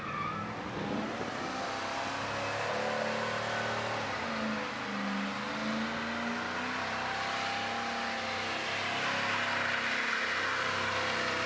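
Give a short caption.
Chevrolet full-size van doing a burnout.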